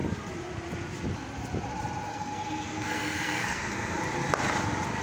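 Street traffic noise, vehicles running along a busy road, with a thin steady high tone held through most of it and one sharp crack about four and a half seconds in.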